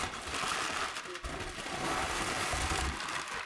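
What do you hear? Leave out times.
A large corrugated cardboard shipping box being torn open by hand: packing tape and cardboard ripping in a long noisy stretch.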